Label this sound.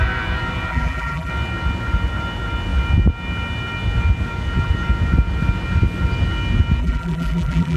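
train horn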